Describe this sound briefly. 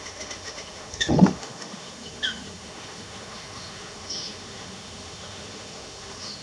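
Greylag goslings giving short high peeps now and then, over a low background hum of open air.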